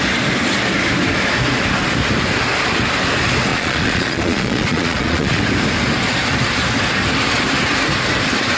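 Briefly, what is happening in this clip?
A 5-inch gauge live-steam model of a BR Britannia-class Pacific locomotive running along the track, heard close up from behind its tender: a steady, fast run of exhaust beats and wheel-on-rail noise.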